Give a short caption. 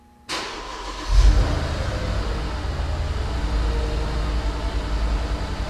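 Cold start of a 2012 Mercedes GL450's 4.7-litre V8, heard at the exhaust.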